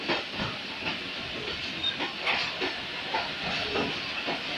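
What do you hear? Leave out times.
Passenger train coach running along the track, heard from an open door: wheels knocking and clattering irregularly over the rails above a steady rushing noise.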